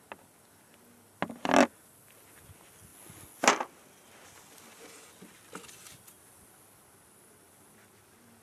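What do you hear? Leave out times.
Honey bees buzzing faintly around an opened hive, with a few sharp scrapes and knocks as a hive tool pries the wooden frames loose.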